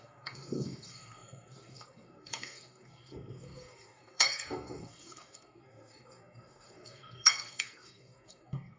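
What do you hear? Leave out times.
Steel spoon stirring and mashing a soft potato filling in a ceramic bowl, scraping the sides with several sharp clinks of spoon against bowl.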